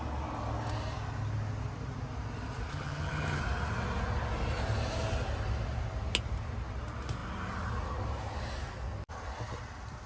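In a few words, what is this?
vehicle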